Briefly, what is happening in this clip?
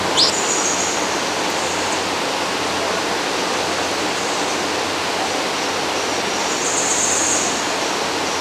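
Rainforest-hall ambience: a steady soft hiss.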